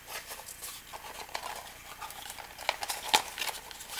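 Small cardboard box being handled and opened by hand: light rustling and scraping of cardboard, with a couple of sharper taps about three seconds in.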